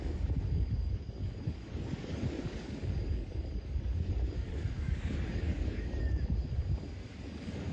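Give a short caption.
Wind buffeting the microphone in gusts, a heavy low rumble.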